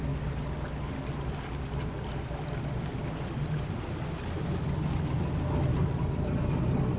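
Luhrs 34 Convertible's inboard engines running at low speed as the boat turns, a steady low hum that grows louder about four and a half seconds in as it comes close.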